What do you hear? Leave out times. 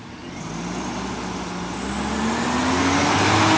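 Autocar garbage truck with a natural-gas (CNG) engine and a Bridgeport automated side-loader arm.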